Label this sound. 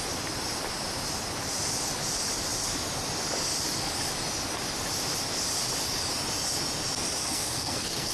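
campfire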